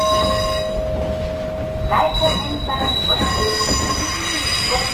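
Kumamoto Electric Railway 6000-series electric train running over a curve, its wheels squealing against the rails in high, steady tones above the continuous rumble of the wheels, heard from inside the cab.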